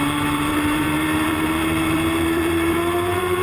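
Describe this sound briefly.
Sports motorcycle engine at track speed, heard from a camera on the bike. Its note rises and falls with the throttle through the corners, broken by a few sharp dips at gear changes, over a steady rush of wind.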